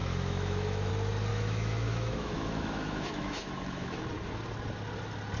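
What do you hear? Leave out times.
Eicher 380 Super DI tractor's diesel engine running under way, heard from the driver's seat.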